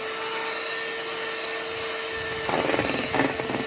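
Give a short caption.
Electric hand mixer running steadily with a constant motor whine as its beaters whip boiled icing (egg-white meringue) in a stainless steel bowl. Irregular clicks and clatters come from the beaters hitting the side of the steel bowl.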